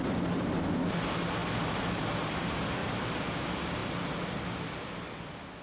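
Steady rush of water with a low hum, typical of water driving a hydroelectric turbine. It fades slowly from about a second in.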